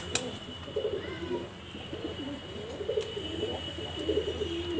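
Domestic pigeons cooing, a run of repeated low coos.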